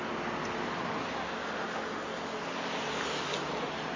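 Steady road traffic noise: cars driving past on the road alongside.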